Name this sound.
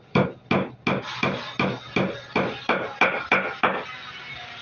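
hammer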